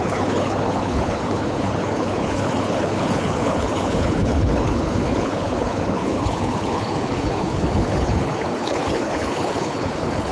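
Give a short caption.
The Ganges rushing past close by: a steady wash of fast-flowing river water.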